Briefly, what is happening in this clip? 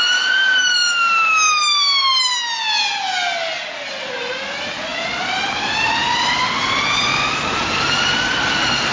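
Emergency vehicle sirens.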